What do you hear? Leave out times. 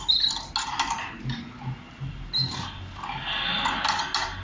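Canaries moving about in a wire cage.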